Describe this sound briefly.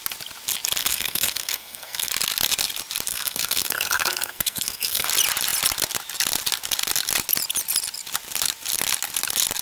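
Thin aluminum siding being cut by hand along a marked line: a long run of irregular sharp clicks and crunches of metal, with some squeaks.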